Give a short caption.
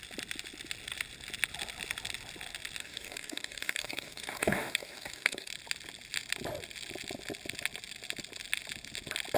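Underwater sound picked up by a GoPro in its waterproof housing while snorkeling over a coral reef: muffled water gurgling with many scattered sharp clicks and crackles.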